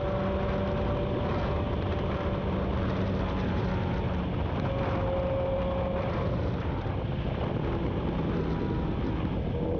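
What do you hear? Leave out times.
A motor vehicle travelling at highway speed, with steady wind and road noise.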